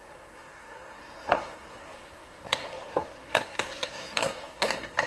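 A spoon stirring a thick sour cream sauce in a glass bowl, clinking against the glass in quick knocks a few times a second from about three seconds in. One single knock comes first, about one and a half seconds in.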